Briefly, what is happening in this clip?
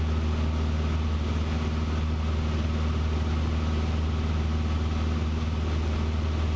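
Cessna 150's four-cylinder Continental O-200 engine and propeller running steadily at cruise power, heard inside the cabin as an even, unchanging drone.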